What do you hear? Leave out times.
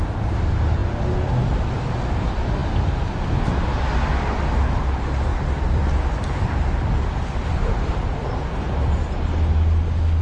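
City street traffic: a steady low engine rumble, with passing vehicles swelling and fading over it several times.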